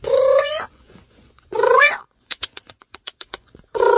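Three drawn-out meows, about two seconds apart, each bending in pitch, with a quick run of light clicks between the second and the third.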